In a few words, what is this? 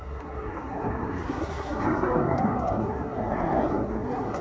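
wind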